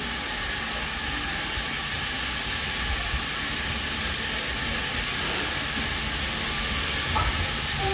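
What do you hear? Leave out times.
GWR 5700-class pannier tank steam locomotive no. 4612 drawing slowly closer: a steady hiss of steam over a low rumble.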